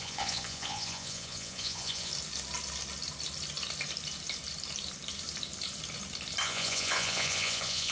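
Whole spices and green chillies sizzling and crackling steadily in hot ghee in a stainless-steel pressure cooker. A few sharper clicks come late on, then a single knock just before the end.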